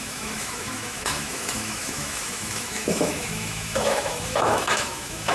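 Bacon sizzling steadily in a hot frying pan beside a pot of boiling water with freshly added penne. A few sharp clinks of metal kitchen utensils come in the last couple of seconds.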